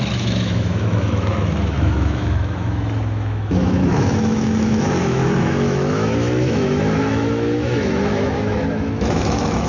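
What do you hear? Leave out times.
Drag racing cars' engines revving hard and running down the strip, their pitch repeatedly climbing and dropping as they accelerate. The sound changes abruptly several times between passes.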